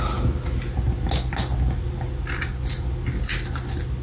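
Light metal clicks and scrapes of a steel starter Bendix drive being handled while its retaining clip and collar are worked into place. The clicks are faint and irregular, with the sharpest one about a second in.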